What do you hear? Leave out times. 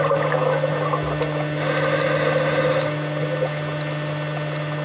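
A scuba diver breathing through a regulator underwater.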